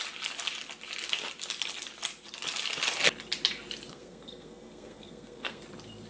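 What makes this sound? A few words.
paper wrapper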